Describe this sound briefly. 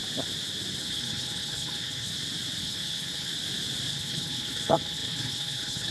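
Steady high-pitched drone of insects, with four brief sharp sounds standing out.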